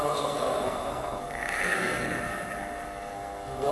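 Liturgical chant sung with long held notes, ringing in a reverberant church. It fades a little between phrases and swells again just before the end.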